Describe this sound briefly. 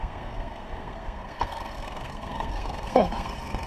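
Steady wind and road noise on the microphone of a road bike riding along a paved road, a constant low rush. Three short, falling whistle-like sounds come through it.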